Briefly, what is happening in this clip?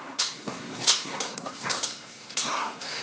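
Two dogs, a Labrador and a Collie, play-fighting, with yips, whines and short barks over irregular scuffling and bumping.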